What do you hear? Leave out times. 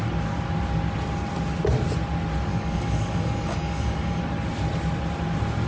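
Steady hum of a restaurant kitchen's extractor hood and appliances.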